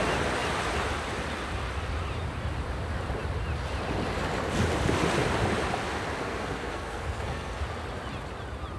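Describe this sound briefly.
Sea surf.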